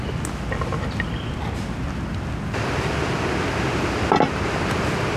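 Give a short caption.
Meat cleaver chopping galangal root on a thick wooden chopping block.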